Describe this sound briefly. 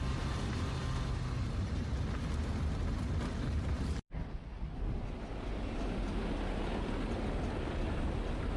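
A vehicle driving over a rough gravel and rock track, with wind buffeting the microphone: a steady, loud, low rumble.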